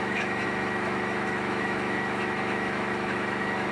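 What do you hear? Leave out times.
An engine running steadily with an even hum and a faint regular ticking.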